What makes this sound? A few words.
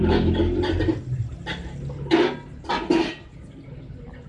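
water tap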